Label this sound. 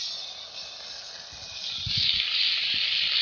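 frying fish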